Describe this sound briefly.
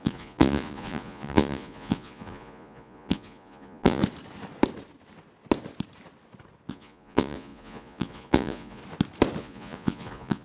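Pyrotrade 'Venus' firework battery firing shot after shot.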